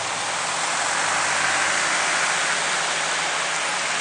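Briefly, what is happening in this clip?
Steady rushing hiss of a car driving on a rain-soaked road, heard from inside the car: tyres on wet tarmac and rain, with a low engine hum beneath.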